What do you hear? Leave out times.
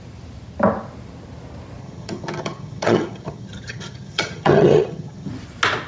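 Scattered hard plastic knocks and clicks as the removable extension table is pulled off a Janome 2212 sewing machine's free arm and parts are set down on a table.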